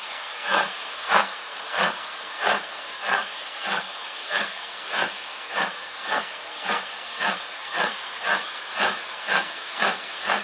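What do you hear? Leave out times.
Exhaust beats of LMS Fowler 4F 0-6-0 steam locomotive No. 43924 working a train: sharp, regular chuffs over a steady hiss.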